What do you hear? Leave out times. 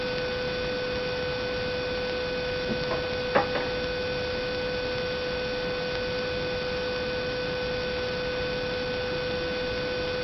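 A faint, steady electrical hum with a clear mid-pitched tone and fainter higher tones over low hiss.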